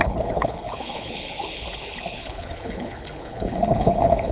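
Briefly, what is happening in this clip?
Scuba diver breathing through a regulator underwater.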